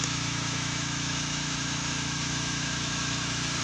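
Small fishing boat's engine running steadily, a low, even drone with no change in speed.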